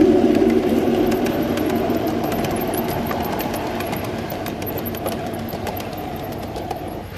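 Garden-railway model electric locomotive and coaches running past: a steady motor and gear hum with light clicking of wheels over the track, fading as the train moves away.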